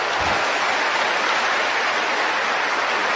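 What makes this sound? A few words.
applause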